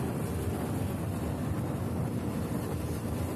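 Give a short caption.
Motorcycle engine running under way, with wind rushing over the microphone.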